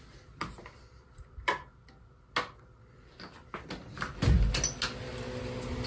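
A few scattered clicks and taps, then a brass doorknob turning and an interior door opening, its louder knock and latch sounds clustered about four seconds in. After the door opens a steady low hum comes in.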